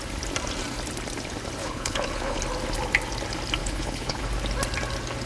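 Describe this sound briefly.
Kkwabaegi (twisted dough sticks) deep-frying in hot oil in a cast-iron cauldron: a steady bubbling sizzle, with a low steady rumble underneath and a few short sharp clinks.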